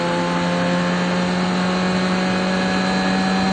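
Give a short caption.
Yamaha XJ6 motorcycle's inline-four engine idling steadily.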